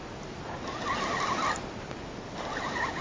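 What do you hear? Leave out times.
Abu Garcia Ambassadeur 6500 C3 baitcasting reel being cranked to take in line.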